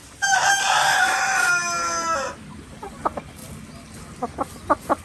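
A rooster crows once, a loud call of about two seconds that drops slightly in pitch at the end, followed by a few short clucks from chickens.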